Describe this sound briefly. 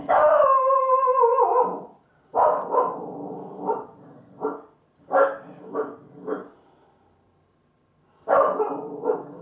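A dog barking loudly.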